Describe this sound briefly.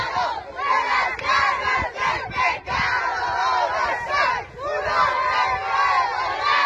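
A crowd of children and adults shouting and cheering together, many voices at once, rising and falling in waves.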